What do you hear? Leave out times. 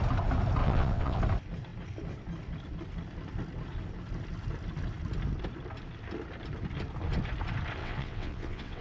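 A 3/4-scale Case 65 hp steam traction engine running as it is driven, heard from the operator's platform as a loud, steady mechanical din.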